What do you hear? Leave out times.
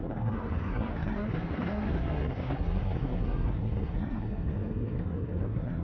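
Loud rushing wind on an on-board microphone over the rumble of the Orion giga coaster's train (Bolliger & Mabillard) running on its steel track at speed.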